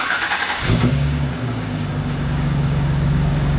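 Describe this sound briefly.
1982 Toyota Celica Supra's 5M-GE inline-six running through a Greddy header and 3-inch exhaust, a deep, bassy note.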